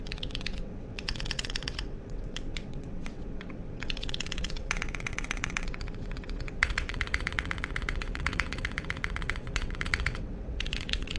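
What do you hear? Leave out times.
Keycult no. 2/65 mechanical keyboard (aluminium plate, lubed Auralite linear switches, GMK keycaps) with its keys struck rapidly in bursts and short pauses. The long stabilized keys are being tested: the lubed Durock v2 stabilizers, which the builder is happy with.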